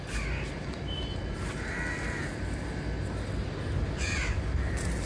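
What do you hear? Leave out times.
A crow cawing.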